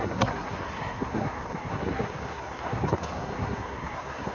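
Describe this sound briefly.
Wind rushing over the microphone of a bicycle rider moving along a street, a steady noise mixed with road rumble.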